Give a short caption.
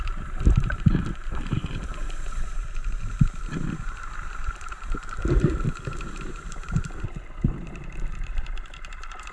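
Muffled underwater sound picked up by a camera in its housing.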